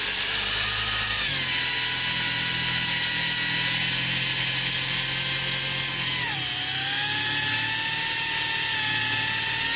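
Electric drill boring out a plastic screw insert with a large twist bit, its motor whine running steadily and dropping in pitch twice as the bit works into the plastic, then stopping about a second before the end.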